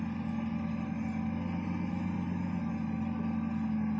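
Forklift running steadily at an even pitch.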